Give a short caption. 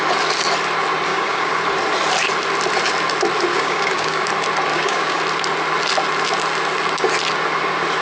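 Beaten egg cooking in an enamelled cast-iron skillet.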